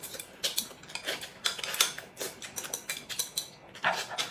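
Chopsticks clicking and scraping against a ceramic bowl held up to the mouth as food is shoveled in, with eating noises, in quick irregular clicks.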